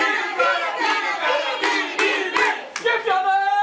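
Cheering squad chanting and shouting a cheer together, with several sharp hand claps, ending in one long, slightly rising yell.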